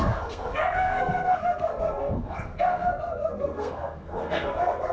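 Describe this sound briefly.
Dogs barking and yelping over and over.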